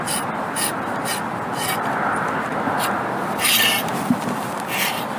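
Rubbing and scraping as a cable and its protective tubing are handled and pulled by hand, with scattered light scratchy clicks, a longer scrape about three and a half seconds in and a brief knock just after, over a steady background hiss.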